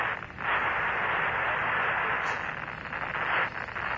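Radio static hissing on the Apollo 11 air-to-ground voice link, thin and narrow-band like a radio channel: a short burst, a brief dip, then about three seconds of steady hiss that falls away near the end.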